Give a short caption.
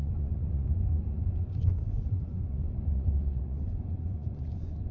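Low rumble of a car driving, heard from inside the cabin: engine and tyre noise that swells and eases as the car winds along the road, with a few light knocks.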